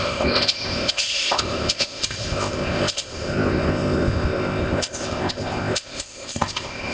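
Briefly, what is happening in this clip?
Automatic syringe filling and plugging machine running: a dense, irregular clatter of clicks and knocks from its pneumatic actuators and indexing turntable over a steady low hum, with a vibratory bowl feeder shaking stoppers along its track.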